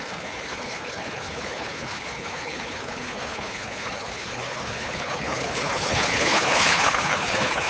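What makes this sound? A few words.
river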